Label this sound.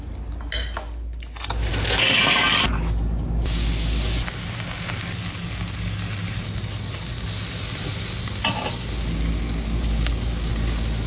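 sizzling meat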